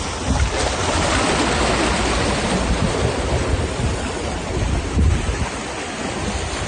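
Small waves washing and splashing against the boulders of a rocky seawall, with wind gusting on the microphone in low thumps.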